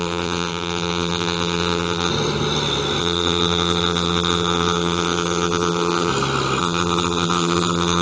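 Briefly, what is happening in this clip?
Kubota M6040SU tractor's diesel engine running steadily while its rotary tiller churns through flooded paddy mud, growing louder as it comes closer.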